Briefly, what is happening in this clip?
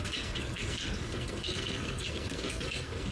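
Metal construction site ambience: irregular metallic clanks and clinks over a steady low rumble.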